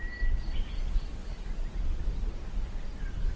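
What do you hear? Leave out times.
Birds chirping and calling, many short chirps and quick falling whistles, with a faint high note repeating underneath.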